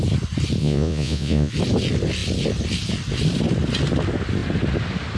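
Strong wind buffeting the microphone, a loud, uneven rumble that rises and falls.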